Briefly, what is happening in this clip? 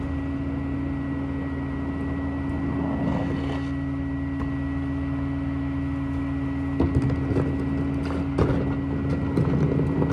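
Rear-loader garbage truck running at a steady hum with its hydraulics engaged, with four bouts of crunching and cracking as refuse is tipped into the hopper and compacted.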